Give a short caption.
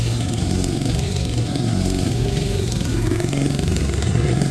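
Small gasoline engine driving a gold dredge's water pump, running steadily at one constant speed, with water rushing through the sluice.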